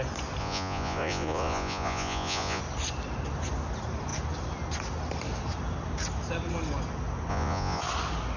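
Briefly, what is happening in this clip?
Pickleball rally.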